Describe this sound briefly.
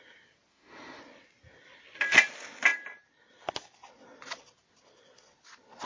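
Irregular rustling and brushing of tall grass and brush as someone walks through it on foot.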